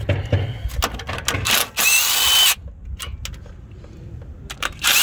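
Cordless power tool with a 10 mm socket running in two short bursts, each with a whine that rises and then holds steady, backing out the brake-line bracket bolts. Light clicks and knocks of tool handling come before the first burst.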